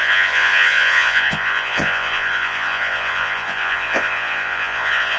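Two HO-scale Bowser RS-3 model diesel locomotives running with Loksound 5 sound decoders: a steady diesel engine sound from their small onboard speakers, with a few light clicks about one and a half, two and four seconds in.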